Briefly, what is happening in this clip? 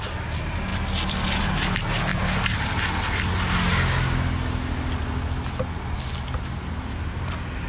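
Knife scraping and cutting a large catla carp: steady rasping and rubbing.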